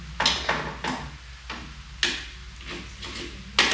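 Metal hand tools clinking and clanking against bolts and the go-kart's metal frame during engine removal, about five sharp knocks at uneven intervals.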